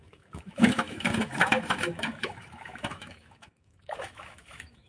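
Shallow muddy water splashing and sloshing as hands grope through it for fish, in a few uneven bursts broken by brief silent gaps.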